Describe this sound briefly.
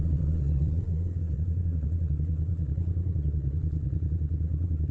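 Yamaha MT-07's 689 cc parallel-twin engine running under way, its revs rising and falling with the throttle and gear changes.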